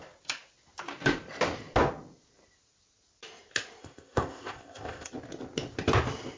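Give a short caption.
Plugs being pulled out of wall power points by hand: a series of irregular plastic clicks and light knocks of plugs and cords.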